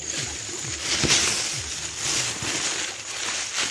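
Splashing and rustling in shallow water as a small fish is grabbed by hand. Behind it run a low throb repeating about three times a second and a steady high insect hum.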